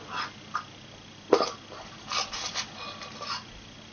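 Poké Ball tin being handled and worked open by hand: a few short clicks and knocks, the loudest about one and a half seconds in, then a quick cluster of smaller clatters.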